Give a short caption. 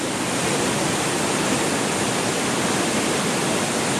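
A mountain waterfall's steady rush of falling water, changing slightly in tone a few times.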